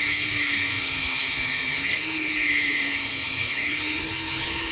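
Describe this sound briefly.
Single-speed Dremel rotary tool with a cutoff wheel cutting through a metal chassis cross member: a loud motor whine with a grinding hiss, its pitch sagging and wavering as the wheel bites.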